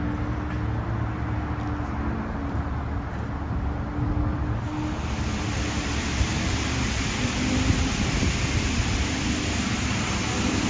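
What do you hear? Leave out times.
Ryko Pulse touch-free car wash running: a steady low pump and motor hum.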